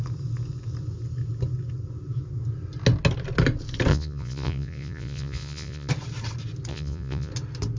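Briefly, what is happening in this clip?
A glass coffee carafe and a metal spoon clinking against a ceramic mug as coffee is poured into it, with scattered knocks of the carafe being handled, over a steady low hum.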